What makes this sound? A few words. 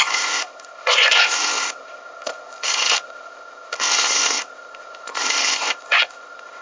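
sanding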